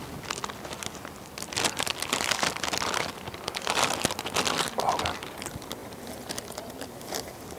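A bag of Takis chips crinkling as it is handled, in two long stretches in the first half, with scattered crunchy clicks.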